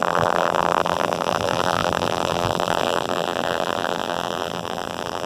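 Rushing water of a small waterfall spilling over shoreline rocks, a steady hiss that fades gradually.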